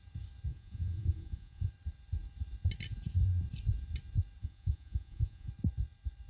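Human heartbeat picked up through a homemade stethoscope microphone, beating fast and hard, raised by the exertion of backflips on a trampoline. A few brief clicks come near the middle, and there is one sharper thump near the end.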